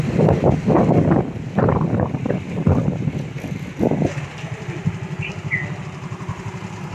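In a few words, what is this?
voices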